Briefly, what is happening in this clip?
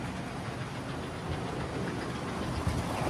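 Several toy electric trains running on the layout's track: a steady whir of motors and rattle of wheels on rails.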